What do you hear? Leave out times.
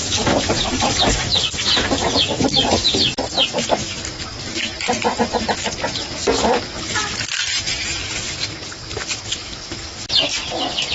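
Chickens clucking faintly, with repeated short high calls, over the soft crackle and clicks of dry garlic skins being peeled by hand.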